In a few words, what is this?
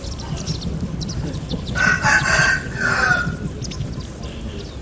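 rooster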